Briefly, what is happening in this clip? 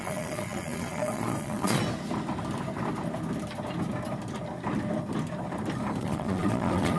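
1912 McLaren road locomotive running under steam, heard from the footplate: the engine's motion working steadily with a high hiss of steam.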